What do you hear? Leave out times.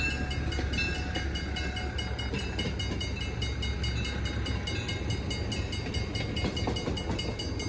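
Railroad speeders (track motorcars) running past one after another, their small engines humming steadily. A grade-crossing bell rings over them in an even, repeating pattern.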